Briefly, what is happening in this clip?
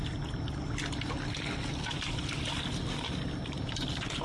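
Footsteps scrambling over riprap rocks with fishing gear knocking and scraping, over a steady low engine drone from a passing ship on the river.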